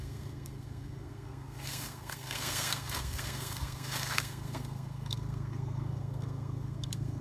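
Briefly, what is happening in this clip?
Scattered light clicks and rustling from hands tying string around a plastic PVC pipe.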